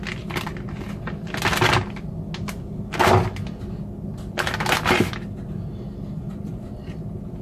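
Plastic zip-top bag rustling and crinkling as a raw chicken piece is pushed into it, with a few short knocks. The loudest knock comes a little before halfway, and it is quiet for the last couple of seconds.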